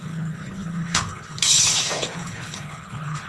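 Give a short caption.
A metal spoon stirring and scraping round an iron kadai of simmering chicken and spinach curry, with the watery gravy bubbling. The stirring comes in three bursts.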